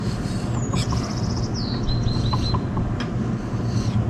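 A songbird singing: a short high whistle, a fast trill, then a falling note and a few quick repeated chirps, all in the first three seconds. Under it runs a steady low hum.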